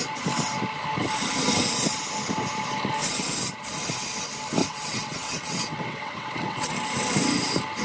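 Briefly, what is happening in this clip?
Wood lathe running while a tool works the spinning wood: a continuous scraping, rasping sound over a steady whine, the scraping easing off briefly a few times.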